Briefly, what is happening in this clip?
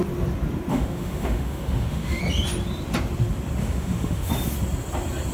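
Red former-JNR express-type electric train with a Kuha 455 cab car pulling slowly into the platform: a steady low rumble with clicks from the wheels over rail joints.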